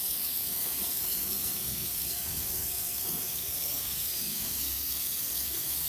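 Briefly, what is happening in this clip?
Rigid polyurethane spray-foam gun hissing as it sprays foam.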